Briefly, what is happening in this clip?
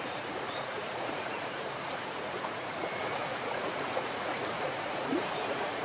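Small river running over a shallow rocky riffle: a steady rush of splashing water.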